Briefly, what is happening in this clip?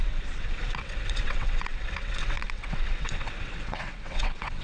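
Mountain bike riding down a dirt trail, heard close up: tyres crunching over gravel and roots, the chain and frame rattling with frequent sharp knocks. Under it runs a steady wind rumble on the microphone.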